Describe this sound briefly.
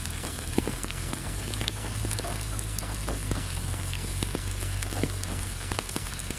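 Steady rain falling on a wet, leaf-covered road: an even hiss with many separate drops tapping close by, a few of them louder.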